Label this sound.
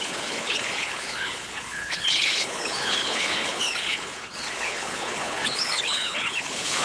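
birds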